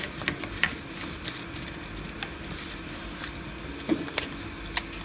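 A printed paper sheet being folded into a paper airplane on a glass tabletop: scattered crinkles and sharp taps as creases are pressed flat, over a faint steady hum.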